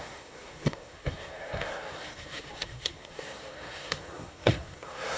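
A couple of light knocks and soft rustling of fabric being handled while a seam is pressed.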